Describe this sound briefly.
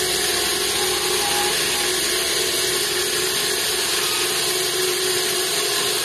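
Wood lathe running, with a narrow chisel cutting a small spinning wooden spindle: a steady hiss.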